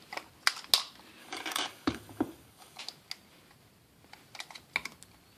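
Irregular plastic clicks and knocks as a GoPro HERO4 with its battery pack attached is worked into its clear plastic extended housing, the fit tight enough that it takes several tries.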